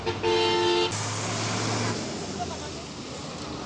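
A road vehicle's horn sounds once, a short steady blast of under a second near the start. It sits over the low, steady running of a vehicle engine and road noise that fade away after about two seconds.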